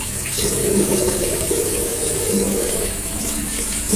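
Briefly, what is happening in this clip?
Bathroom tap running into the sink while water is splashed up in repeated handfuls to rinse shaving lather off the face.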